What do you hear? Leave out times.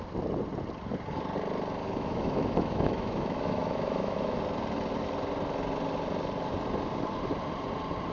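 Motorcycle engine running steadily on the move, with a vehicle horn tooting briefly.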